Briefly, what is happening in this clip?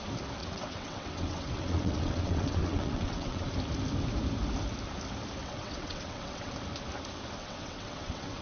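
Steady rain with thunder.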